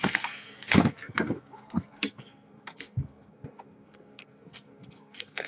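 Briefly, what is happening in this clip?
Scattered clicks and knocks with a couple of short rustling noises.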